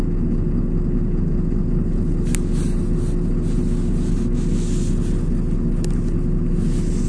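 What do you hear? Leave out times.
LiAZ 6213.22 articulated city bus's diesel engine running at a steady, unchanging pitch, heard from inside the cabin.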